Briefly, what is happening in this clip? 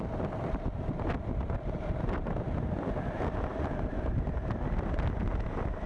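Wind rushing over the microphone of a Honda motorcycle at cruising speed, a loud continuous rumble, with the engine's steady hum and tyre noise underneath.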